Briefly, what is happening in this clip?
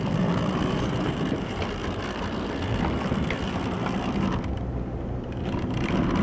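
HO-scale model steam locomotive from the 1960s running along the track: a steady whir of its small electric motor and gears, with a few sharp clicks along the way.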